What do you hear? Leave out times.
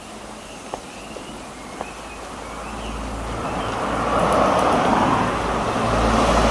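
Road traffic passing.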